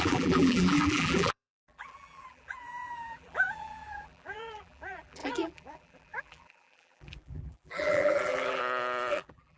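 A flock of pigeons flying up in a loud rush of wingbeats for nearly two seconds, then a dog whining in a string of high whimpers and yips, then a sheep giving one long wavering bleat near the end.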